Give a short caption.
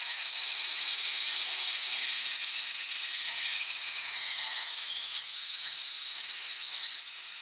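Angle grinder with a cut-off wheel cutting through a steel saw blade clamped in a vise: a loud, steady high screech of the wheel in the metal over the motor's whine.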